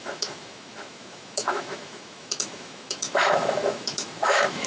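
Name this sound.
computer mouse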